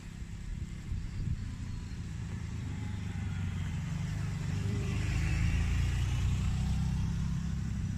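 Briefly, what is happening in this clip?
Several ATV (quad) engines running as the machines ride up a gravel trail towards the listener and go by one after another.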